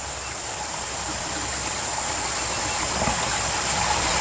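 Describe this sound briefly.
Shallow river water running over stones, a steady even rush.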